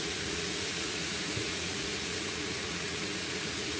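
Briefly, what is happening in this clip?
Fried rice sizzling in a cast iron wok while a metal spoon stirs it.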